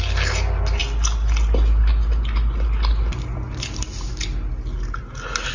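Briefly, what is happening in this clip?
Close-up biting and chewing of cooked chicken pieces.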